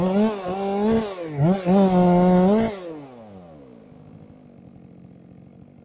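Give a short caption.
Two-stroke chainsaw revving to full speed in a string of cutting bursts and dropping back to idle between them, as branches are cut off a felled conifer.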